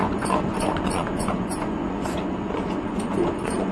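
A spoon stirring whisked yogurt mixed with ground spices in a bowl: quick clicking and scraping strokes, about three a second, that thin out midway and pick up again near the end.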